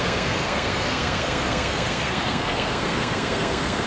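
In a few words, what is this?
rushing noise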